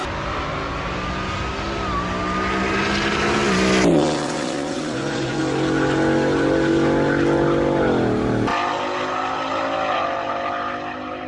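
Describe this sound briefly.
Whipple-supercharged Ford F-150 Coyote 5.0 V8 under full throttle on a drag-strip launch and pass, at about 13 lb of boost. The engine pitch climbs, drops back at each gear change, and climbs again.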